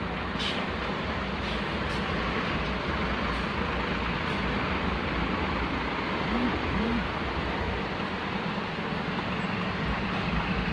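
Diesel engine of a large coach bus running steadily as the bus drives slowly away, a low drone over steady mechanical noise.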